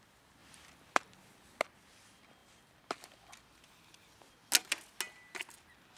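Scattered sharp clicks and taps from plastic food tubs and dry cat kibble, with a quick cluster of them about five seconds in.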